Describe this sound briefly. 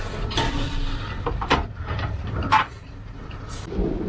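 A glass baking dish is slid out along a metal oven rack and lifted out, with scraping and clinks of glass on metal.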